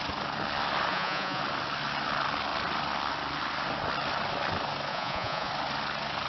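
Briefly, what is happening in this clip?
Medical helicopter taking off at night: a loud, steady rush of turbine and rotor noise.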